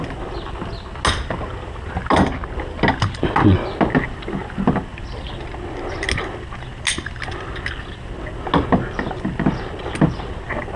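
Hand tool clicking and clinking against a metal hose clamp and hard plastic fittings while a coolant reservoir hose is worked loose, with about half a dozen sharp clicks spread irregularly between quieter rustling and scraping.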